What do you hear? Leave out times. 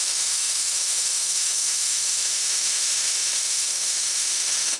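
Electric arc welding on a steel chassis frame rail.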